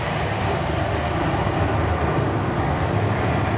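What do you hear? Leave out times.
The Mirage's artificial volcano show giving out a steady, loud rumbling roar as its eruption dies down.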